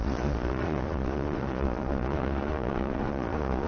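Low, steady rumble of an erupting volcano.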